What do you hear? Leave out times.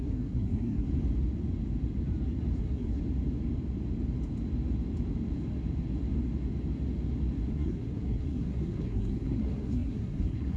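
Steady inside-cabin noise of a Boeing 737-800 on approach with flaps extended: an even low rumble of its CFM56 turbofan engines and the airflow over the airframe, with no distinct events.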